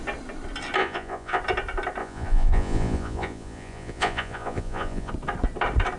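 Irregular metal clicks and ticks of a hex key working the screws of a resin 3D printer's build-plate bracket, with a heavier knock about two and a half seconds in.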